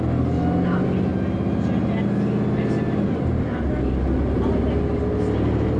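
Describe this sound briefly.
Cummins ISL diesel engine of a 2009 New Flyer D40LFR transit bus, heard from inside, pulling away and accelerating: the engine note climbs.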